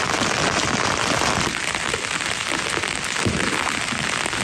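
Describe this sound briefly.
Steady rain falling, an even hiss of many drops.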